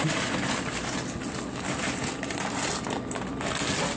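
Crinkly potato chip bag rustling as sea salt chips are shaken out of it onto a paper plate, in irregular crackles with a louder rustle near the end.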